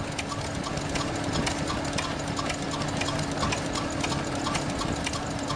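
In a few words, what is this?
stationary engine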